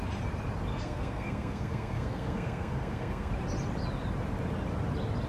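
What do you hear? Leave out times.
Outdoor ambience: a steady low rumble with scattered short bird chirps throughout.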